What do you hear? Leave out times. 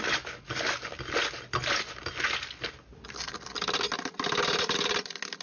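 Hands squeezing, folding and kneading slime, making a dense run of crackling and popping clicks with wet squishing.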